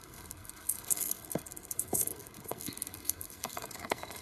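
Hands rummaging through a cardboard box of costume jewelry: faux-pearl beads, metal chains and trinkets clicking and rattling against each other in small irregular clicks.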